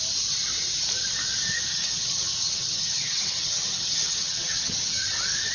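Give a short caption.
Outdoor woodland ambience: a steady high hiss with a low hum beneath.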